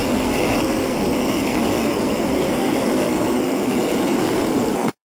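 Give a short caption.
Passenger coaches of a passing train rolling by at close range.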